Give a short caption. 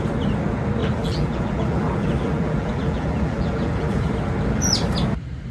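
Outdoor ambience.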